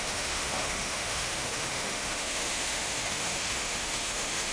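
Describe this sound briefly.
Steady rushing and splashing of rainwater runoff cascading down a rock wall onto the roadside as a small waterfall.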